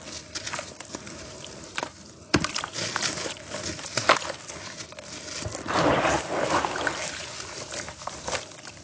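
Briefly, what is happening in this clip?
Grainy charcoal cakes crumbled and squeezed by hand over a tub of water: a continuous run of gritty crunches and crackles as the lumps break apart, with crumbs dropping into the water.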